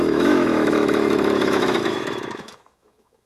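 Moped engine running steadily under way, then the sound falls away to silence about two and a half seconds in.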